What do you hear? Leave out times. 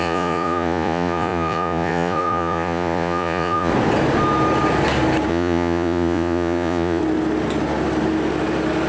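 New Holland L328 skid steer loader's diesel engine running steadily while working a compost-mixing bucket.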